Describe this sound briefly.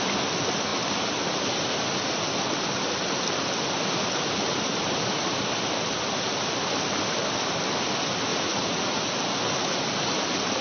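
Mountain stream running over rocks in small rapids: a steady, unbroken rush of water.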